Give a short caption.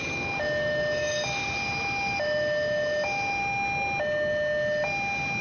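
Railroad level-crossing warning alarm sounding a steady, repeating two-tone high-low chime.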